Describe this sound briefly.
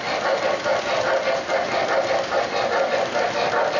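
Lionel O-gauge coal hopper cars rolling over three-rail track: a steady metallic rolling rumble with many small clicks from the wheels.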